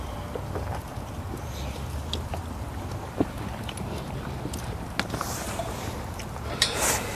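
Wood fire crackling quietly in a steel fire pit: a few scattered pops over a steady low hum, with a short scraping rustle near the end.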